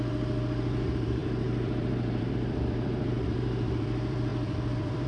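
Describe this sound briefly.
A machine running with a steady, unchanging low hum.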